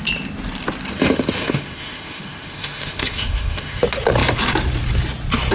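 Plastic bag wrapping and foam packing rustling and crinkling as a boxed welder is lifted out and the foam end caps are pulled off, with scattered small clicks and a sharp knock about a second in.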